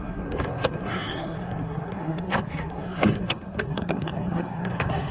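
Truck engine running steadily, heard from inside the cab, with a handful of sharp, irregular clicks and knocks, the loudest about two and a half seconds in.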